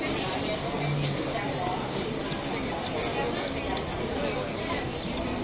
Soundscapes > Urban
marzano-5min-1
Sitting on a restaurant terrace in Budapest, background noise / chatter, some nearby traffic